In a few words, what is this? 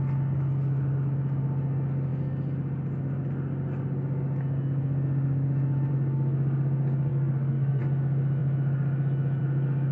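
ship engine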